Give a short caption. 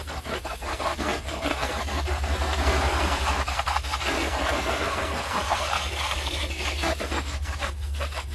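Garden hose with a spray nozzle spraying water onto a hand.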